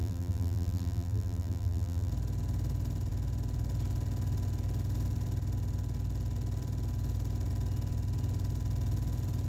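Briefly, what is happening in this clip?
Small-gauge home-movie film projector running: a steady motor whir and hum with a thin steady tone, unchanging throughout.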